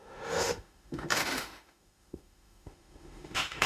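Small plastic building-brick pieces tipped from a hand onto a tabletop, clattering in a few short spells, with a cluster of sharp clicks near the end.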